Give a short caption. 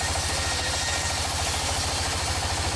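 Sawmill band saw running and cutting lengthwise through a mahogany log: a steady low machine drone under a hissing cutting noise that grows and fades as the log is pushed through the blade.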